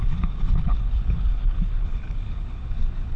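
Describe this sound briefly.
Wind buffeting the microphone outdoors.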